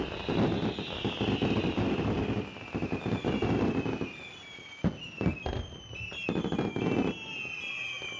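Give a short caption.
Fireworks barrage: dense crackling and bangs with many overlapping whistles, each sliding down in pitch.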